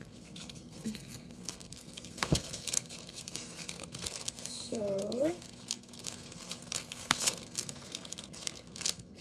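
Paper wrapping crinkling and rustling as a small leather handbag with a paper-covered strap is handled and turned over. Scattered small clicks run through it, with one sharper click about two and a half seconds in.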